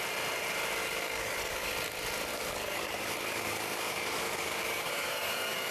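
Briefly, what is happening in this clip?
A few clicks.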